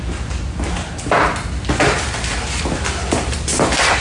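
A handful of light, scattered knocks and taps from someone moving about off-camera, the loudest about a second in and another near the end, over a low steady hum.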